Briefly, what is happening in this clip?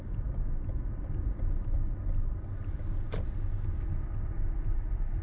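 A car driving.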